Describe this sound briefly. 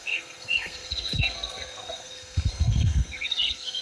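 Small birds calling with short, repeated falling chirps over a pulsing insect buzz.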